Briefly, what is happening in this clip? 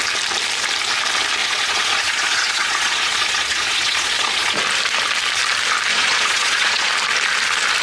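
Breaded chicken skewers shallow-frying in hot oil in a frying pan.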